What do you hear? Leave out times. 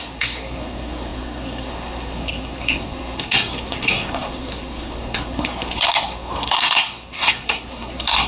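Snow crab leg shells being cracked and pulled apart by hand, with irregular sharp cracks and snaps alongside the wet mouth sounds of eating.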